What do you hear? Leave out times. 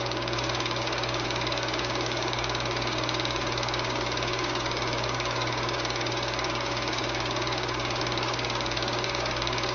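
Super 8 film projector running: a steady motor hum and whir of the film transport, even and unchanging throughout.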